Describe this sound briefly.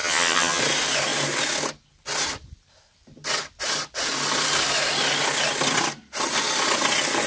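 Cordless drill boring into a wooden board, opening up a hole so a lag-bolt pin will fit through.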